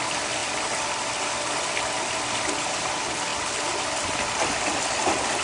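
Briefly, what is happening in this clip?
Steady rush of moving water in a backyard swimming pool, with a few faint splashes as a child swims across.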